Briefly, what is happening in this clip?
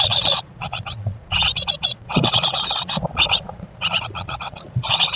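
Sixteen-day-old Japanese tit nestlings in a nest box calling without pause.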